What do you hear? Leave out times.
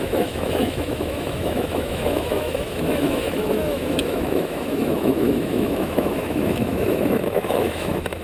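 Skis sliding and scraping over groomed, packed snow, with wind buffeting the microphone as a steady rushing noise.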